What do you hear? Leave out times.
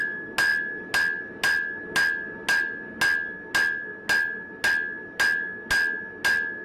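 Blacksmith's hand hammer striking red-hot spring steel on an anvil to forge a woodworking chisel.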